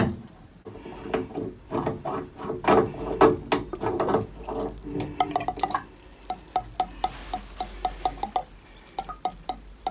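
Brass diverter valve cartridge of a Baxi 600 combi boiler being unscrewed by hand and drawn out of its valve body: light metallic clicks and scraping. In the second half this becomes a regular run of small clicks, about four a second.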